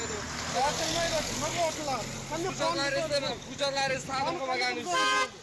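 Men talking loudly at a roadside, with a short car horn toot about five seconds in, followed by laughter.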